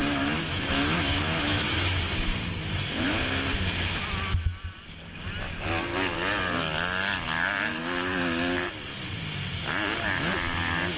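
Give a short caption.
Dirt bike engine heard on board, its revs rising and falling again and again as the rider works the throttle and gears around a motocross track.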